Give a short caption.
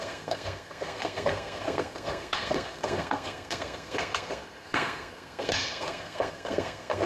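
Wooden spatula stirring whole almonds coated in caramelizing sugar around a non-stick pan, with irregular scrapes and clicks as the nuts tumble against the pan.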